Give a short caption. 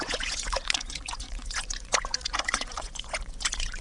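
Hands sloshing and splashing through shallow muddy water and soft mud while groping for stranded fish. The small splashes and trickles are irregular and keep on throughout.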